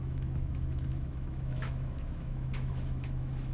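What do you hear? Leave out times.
Ferry engine running steadily alongside the jetty, a loud constant low hum, with a few sharp knocks over it.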